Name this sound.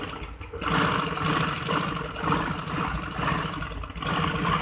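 sewing machine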